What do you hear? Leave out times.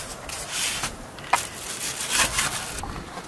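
Foam takeaway boxes being handled and filled with rice and fried fish: irregular rustles, squeaks and light knocks of the foam box, with a metal serving spoon scooping rice from a large pot.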